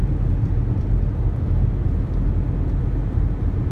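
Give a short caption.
Steady low rumble of road and engine noise heard inside a car's cabin while it cruises down a paved road.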